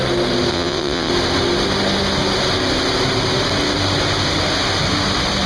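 Indoor waterfall: water sheeting down a tall wall and splashing into a shallow pool, a steady, even rush.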